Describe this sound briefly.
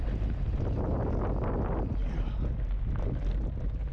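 Wind buffeting the microphone of a camera on a moving mountain bike, over the rumble of tyres rolling on a dirt trail, with scattered clicks and rattles from bumps.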